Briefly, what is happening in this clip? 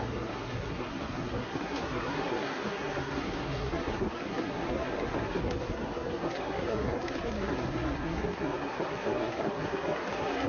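Strong wind blowing across the microphone: a steady rushing noise with irregular low rumbling gusts.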